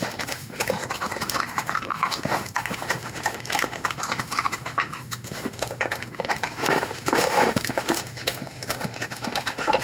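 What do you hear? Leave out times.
A dog eating soft boiled rice from a bowl: dense, irregular wet chewing, smacking and lapping.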